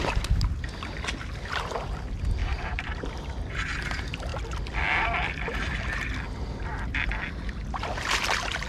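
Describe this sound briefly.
Wind rumbling on the microphone over water lapping at the flooded bank, broken by irregular short rustles and brushes.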